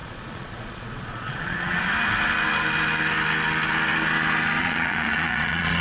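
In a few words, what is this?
aircraft engine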